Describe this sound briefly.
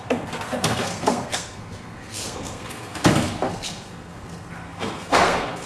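Irregular knocks and thuds, about eight of them.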